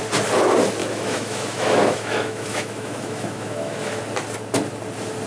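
A person sitting down at a dining table: a wooden chair shifting and clothes rustling, then a few light clicks and taps as things are handled at the place setting, over a faint steady hum.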